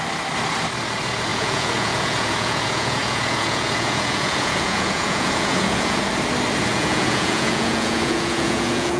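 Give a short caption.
Diesel railcar running under way, heard from an open window: a steady engine hum over wheel-on-rail rumble and wind noise.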